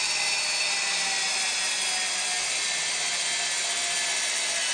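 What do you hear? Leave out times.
Electric drill boring a hole through a steel exhaust header tube for an oxygen-sensor bung.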